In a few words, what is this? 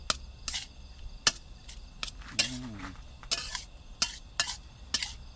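stirring pan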